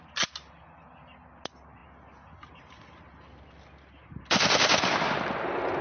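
An AK-47 copy firing a long fully automatic burst, starting about four seconds in and still going at the end. Before it, a few sharp clicks.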